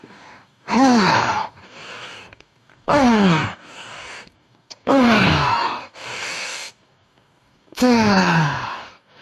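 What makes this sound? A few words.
breathing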